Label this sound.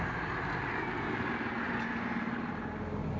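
tractor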